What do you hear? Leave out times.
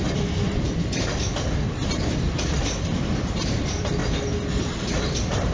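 Laaeks double-deck car-transport wagons of a freight train rolling past: steady wheel-on-rail rumble with frequent clicking as the wheels pass over rail joints.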